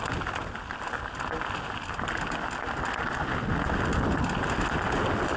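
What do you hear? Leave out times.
Mountain bike rolling over loose gravel singletrack: tyres crunching on stones, with sharp clicks and rattles from the bike and camera mount.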